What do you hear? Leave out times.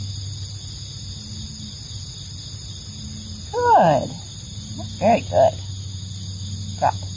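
Steady high-pitched chorus of insects chirring in the background, with a few short spoken dog commands breaking in.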